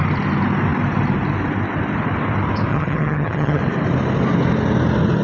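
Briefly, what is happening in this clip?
Passing road traffic: a steady rumble of engines and tyres, with vehicles going by close at hand, among them a pickup truck.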